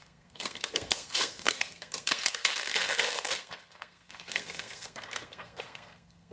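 Clear plastic wrap crinkling and rustling as a new Mac mini is unwrapped and turned over in the hands, with a few small clicks. It is loudest about two to three seconds in and dies down near the end.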